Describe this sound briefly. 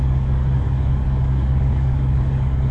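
Engine drone and road noise inside the cabin of a 1992 Volvo 240 with a 2.3-litre B230FK turbocharged four-cylinder, cruising at a steady speed. The low engine hum stays even throughout, with no revving.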